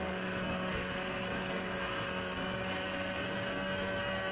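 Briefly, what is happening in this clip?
RC plane's motor and propeller, heard from a camera mounted on the plane.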